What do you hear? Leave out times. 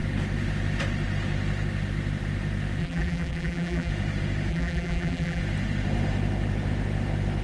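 Vehicle engine idling steadily, heard from inside the car.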